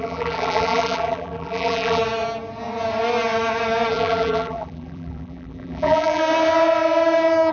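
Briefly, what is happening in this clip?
Shaojiao, the long brass horns of a Taiwanese temple-procession horn troupe, blown together in two long steady blasts.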